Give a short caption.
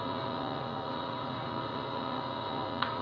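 Steady mains hum and buzz from an electric guitar's amplified, distorted rig while the strings are not being played.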